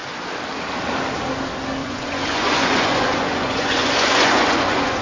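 Sea ambience of waves and wind that fades in from silence and swells gently, with a faint steady low hum underneath.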